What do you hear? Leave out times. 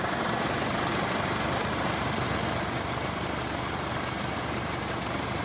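Helicopter engine and rotor noise, a steady drone with a continuous high-pitched turbine whine over it.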